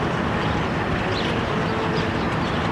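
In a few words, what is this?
ambient noise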